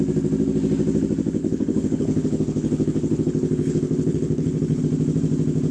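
Yamaha R3's parallel-twin engine idling steadily through a replica Yoshimura Alpha slip-on exhaust, heard from about 10 meters in front, with an even, low pulsing beat. It is not very loud.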